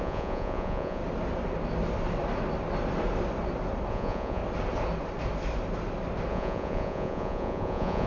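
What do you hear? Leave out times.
SEPTA Broad Street Line subway train running at speed through the tunnel, heard from inside the car.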